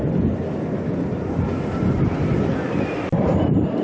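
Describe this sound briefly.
A B&M hyper coaster train running along its steel track, a loud steady rushing noise mixed with wind on the microphone.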